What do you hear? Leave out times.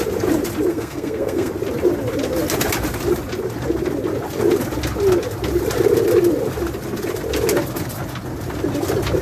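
A flock of Pakistani High Flyer pigeons cooing together, a dense continuous chorus of low warbling coos, with scattered short sharp clicks.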